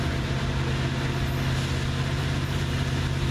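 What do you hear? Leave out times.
Norfolk Southern freight train passing.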